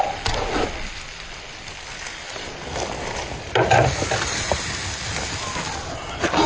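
Metal kebab skewers scraping and clinking as grilled meat is pushed off them onto flatbread, with one sharp clack about three and a half seconds in.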